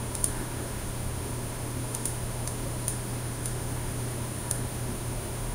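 Computer mouse clicking: about seven faint, sharp clicks spaced irregularly, over a low steady hum.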